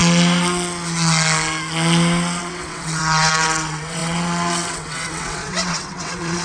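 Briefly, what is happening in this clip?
OMPHobby M2 EVO micro electric RC helicopter in flight: a steady rotor buzz with a motor whine that rises and falls in pitch as it manoeuvres.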